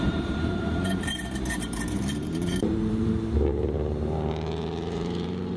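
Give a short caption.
Nottingham Express Transit trams running past on street track, their electric drive whining in steady tones that rise in pitch as a tram pulls away.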